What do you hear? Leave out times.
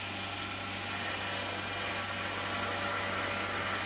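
Diesel engine of a 1979 Mighty Mite sawmill running steadily under load while its vertical and horizontal circular saw blades cut through a log lengthwise, with a constant low engine drone and the steady whine of the blades over it.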